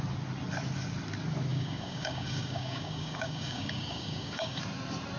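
Kitchen knife slicing red chilies against a wooden chopping board: sharp knocks of the blade on the board about once a second, the loudest near the end, over a low steady hum.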